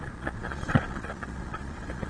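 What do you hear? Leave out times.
Car driving on an open road, heard from inside the cabin.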